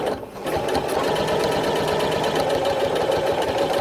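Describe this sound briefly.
Janome Continental M8 sewing machine stitching fast in free-motion quilting under its Accurate Stitch Regulator, which sets the stitch speed by how fast the fabric is moved.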